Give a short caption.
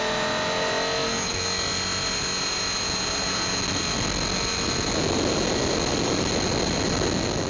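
Radio-controlled model helicopter's motor and rotor spooling up.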